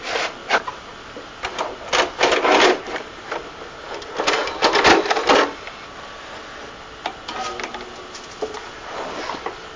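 A VHS cassette being handled and loaded into a VCR: bunches of plastic clicks and mechanical clunks, loudest about four and a half seconds in, then a few softer clicks.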